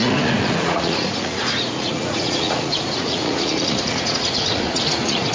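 Birds chirping repeatedly in short high calls over a steady background hiss.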